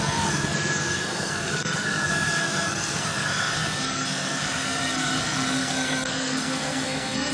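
Jet engines of a U.S. Air Force C-17 Globemaster III running as the transport taxis, a steady rushing noise with a thin high whine over it.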